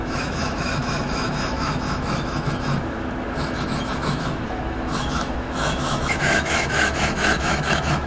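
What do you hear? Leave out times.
Hand fretsaw cutting a piece of mother-of-pearl shell on a wooden saw board: quick, steady back-and-forth rasping strokes, with a few short pauses between runs.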